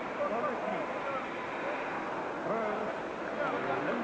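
Indistinct voices, several overlapping, over a steady hiss, with no clear words.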